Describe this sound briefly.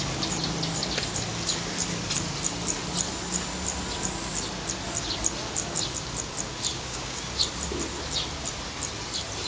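Outdoor ambience: many short, high bird chirps over a steady, high-pitched insect drone, with a faint low rumble underneath.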